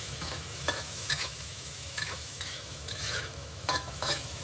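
Metal spatula scraping and clattering in a hot wok over a steady sizzle. Near the end, liquid poured from a ladle into the hot wok hisses and bubbles.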